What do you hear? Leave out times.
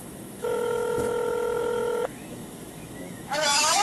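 Desk telephone being dialled: a few sharp keypad clicks.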